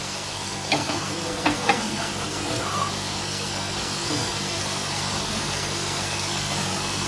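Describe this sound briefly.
Minced-meat patties sizzling in hot oil in a nonstick frying pan, getting slightly louder.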